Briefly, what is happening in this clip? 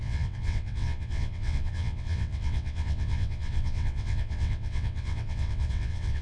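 A 1986 Mustang GT's 5.0 V8 idling with an aftermarket cam, heard at the tailpipes through Flowmaster mufflers, an X-pipe and no catalytic converters. The exhaust pulses steadily but unevenly.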